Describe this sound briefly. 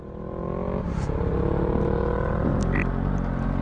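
Motorcycle engine running steadily.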